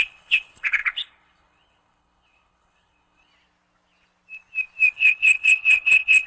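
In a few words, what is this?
bird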